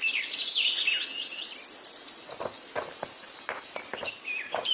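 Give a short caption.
Small birds chirping and tweeting.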